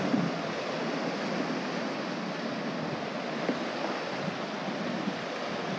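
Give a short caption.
Ocean surf washing and breaking among coastal rocks: a steady, continuous rush of waves.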